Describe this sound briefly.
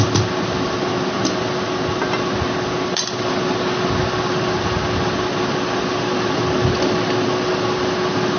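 Steady fan hum.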